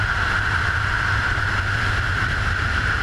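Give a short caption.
Wind rushing over a head-mounted action camera under a parachute canopy during descent and landing approach.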